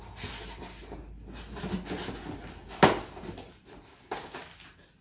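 Cardboard packaging and paperwork being rummaged through by gloved hands: irregular rustling and scraping, with one sharp knock a little past halfway.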